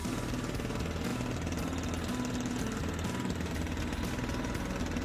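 Small motorboat's engine running steadily with a rapid, even knocking beat, heard from aboard the boat.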